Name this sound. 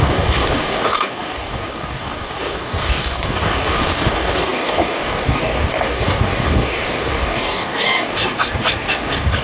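animal calls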